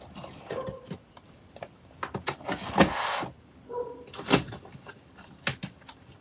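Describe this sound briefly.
Hands handling crisp polymer banknotes and a ring binder's plastic sleeves and card envelope: scattered clicks, crinkles and short rustles.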